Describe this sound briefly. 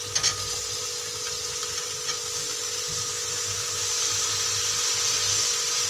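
Cauliflower florets frying in an onion-and-spice masala in an aluminium kadai: a steady sizzle with the scrape and clink of a metal spoon stirring.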